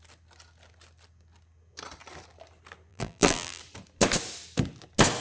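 Nail gun firing nails through an asphalt shingle into the roof deck: several sharp shots about a second apart in the second half, after softer handling noise as the shingle is set.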